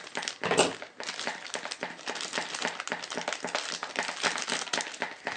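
Thin clear plastic bag being cut open with scissors and pulled apart by hand: a dense, fast crinkling and crackling of the plastic, loudest about half a second in.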